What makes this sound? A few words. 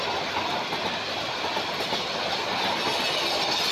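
train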